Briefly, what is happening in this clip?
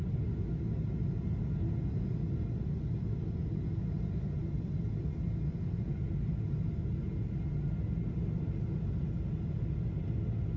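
Steady low rumble of a jet airliner's engines and airflow heard inside the passenger cabin during the descent to landing, with faint steady higher tones above it.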